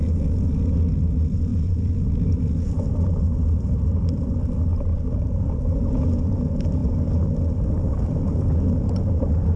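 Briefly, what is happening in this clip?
Steady low rumble of wind buffeting an action camera's microphone and cyclocross bike tyres rolling along a forest path at race pace.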